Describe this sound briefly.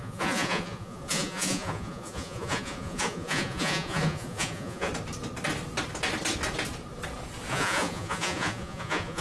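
Irregular clicks, taps and light knocks from handling and fitting together the metal-framed stained-glass panels of a billiard light fixture, with a couple of brief scraping rubs as panels shift against each other.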